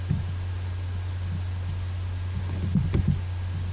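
Steady low electrical hum, with a few faint clicks about three seconds in.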